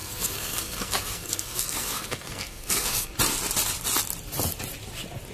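Plastic courier pouch and bubble wrap crinkling as a parcel is unwrapped by hand, with a run of sharp crackles. The loudest crackle comes about three seconds in.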